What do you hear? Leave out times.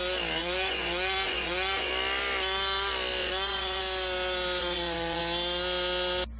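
A two-stroke chainsaw runs at high revs while carving into a wooden log. Its pitch wavers up and down as it bites into the wood.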